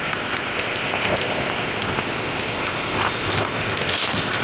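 Sea surf breaking on a rocky shore, a steady wash of noise with wind buffeting the microphone, and scattered short clicks.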